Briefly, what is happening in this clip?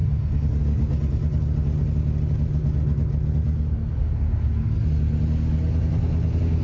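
Peugeot 106 Sport's engine heard from inside the cabin while driving, its revs rising and falling several times. It is running rough, not smoothly, fitted with a cone air filter and with its two temperature sensors bridged.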